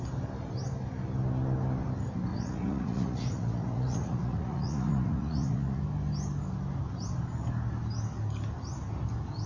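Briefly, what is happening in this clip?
Rural outdoor ambience: a steady high insect drone.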